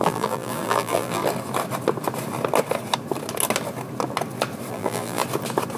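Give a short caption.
Paper and toy packaging handled close to the microphone: irregular crinkling, tearing and sharp clicks.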